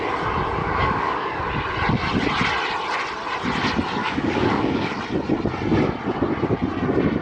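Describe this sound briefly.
Skymaster T-45 Goshawk model jet's turbine engine heard from on board.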